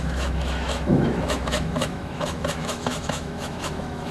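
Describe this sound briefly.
Irregular small clicks and rubbing from a reballed BGA chip being handled and cleaned by hand, over a low steady hum.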